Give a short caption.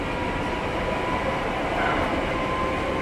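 Running sound inside a Hankyu 6300 series electric train car: the whine of the traction motors and gears rises steadily in pitch as the train gathers speed.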